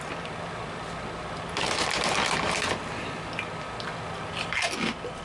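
Crinkly chip bag rustling and crackling for about a second as a hand rummages inside for a chip, then a shorter crackle near the end.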